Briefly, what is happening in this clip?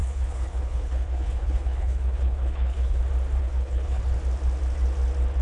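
Diesel locomotive hauling a freight train approaching, its low engine rumble growing slowly louder.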